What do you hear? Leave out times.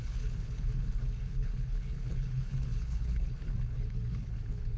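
Jeep driving slowly through deep mud, heard from a hood-mounted camera as a steady low rumble of engine and wind buffeting.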